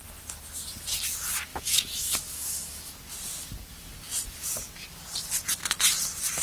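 Pages of a glossy CD booklet being turned and handled: a string of short paper rustles and crinkles, with a few sharper clicks.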